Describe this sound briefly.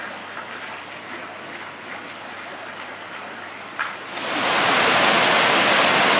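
A rainforest waterfall cascading over boulders.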